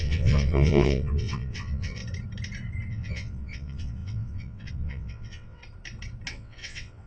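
Truck running on the road, heard from inside its cab: a steady low engine and road rumble, with frequent small rattles and clicks from the cab. It grows gradually quieter toward the end.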